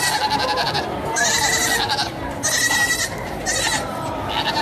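Goat bleating: four or five quavering bleats one after another.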